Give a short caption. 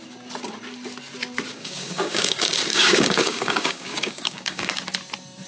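Clear plastic bag crinkling and rustling as a holster wrapped in it is lifted out of a cardboard shipping box.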